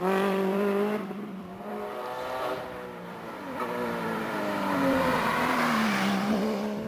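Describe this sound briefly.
Rally car engines revving hard on a closed special stage, the engine note repeatedly climbing and dropping back as the cars accelerate through the gears and brake.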